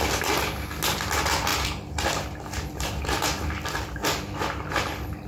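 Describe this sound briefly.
Cats eating from food bowls: irregular small clicks and chewing sounds over a steady low hum.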